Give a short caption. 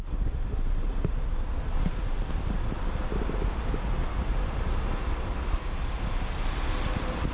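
Wind buffeting the microphone: a steady low rumbling noise.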